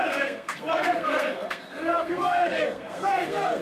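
Football supporters chanting together in great voice, a loud, rhythmic sung chant from many voices at once.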